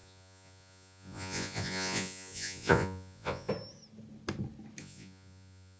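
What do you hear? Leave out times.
Scattered clicks, knocks and handling noise of a Manitou suspension fork's metal crown and legs being worked by hand to take the crown off.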